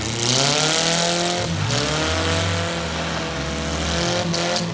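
Several demolition derby car engines revving hard, their pitch rising and falling over and over as the cars push against each other. A couple of sharp knocks come about four and four and a half seconds in.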